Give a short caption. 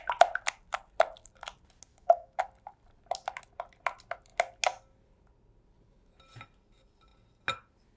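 A wire whisk stirring liquid egg-and-sugar batter in a glass bowl.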